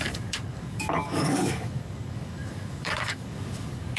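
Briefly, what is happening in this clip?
Hard candies and throat lozenges clattering in a container: a string of irregular clicks and short rattles, a few at a time, with no motor running.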